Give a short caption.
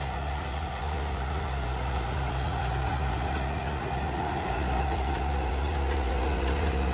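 Komatsu D31 bulldozer's diesel engine running steadily, its pitch and loudness rising and falling as it works.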